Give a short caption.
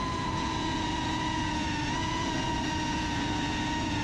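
Motors and propellers of a Cinelog 35 FPV cinewhoop drone whining at a nearly steady pitch in cruising flight.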